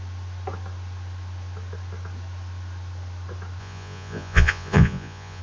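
Two sharp clicks close to the microphone, about a third of a second apart near the end, from a computer mouse clicking the slide on to the next page. A steady low electrical hum runs underneath.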